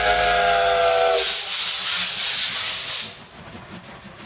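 Steam whistle of the C57 steam locomotive sounding a sustained several-toned blast that cuts off about one and a half seconds in, its pitch sagging slightly as it closes. Loud steam hissing follows for about two seconds, then fades away.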